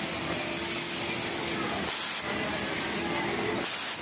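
Pegasus MX industrial overlock sewing machine running with a steady hum that stops briefly twice, as the seam is sewn in short runs. Under it, a dense steady hiss of garment-factory machinery.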